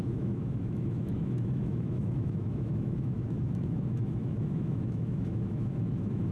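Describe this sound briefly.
Airbus A330 cabin noise during the climb after takeoff: a steady low rumble of engine thrust and rushing air heard from inside the cabin, unchanging throughout.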